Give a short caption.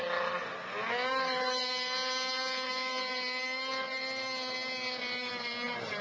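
Snowmobile engine running hard as the sled skims across a pond.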